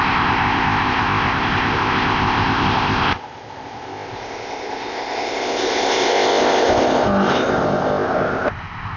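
Road vehicles driving past, heard as a rushing tyre-and-wind noise, in three sections with sudden breaks between them. The middle section swells to its loudest about seven seconds in as a vehicle passes, then stops abruptly, leaving a quieter steady rush with some low rumble.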